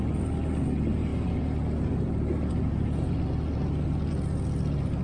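CFMoto Uforce 1000XL side-by-side's V-twin engine running steadily as it drives up a gravel trail, heard from on board the vehicle.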